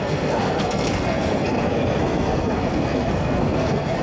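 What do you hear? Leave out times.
A narrow-gauge railway carriage running along the track: a steady rumble of wheels on rail with a few sharp clicks over the rail joints.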